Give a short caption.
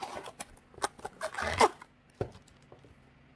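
Clear plastic packaging being crinkled and torn open by hand, in irregular bursts with scattered sharp clicks.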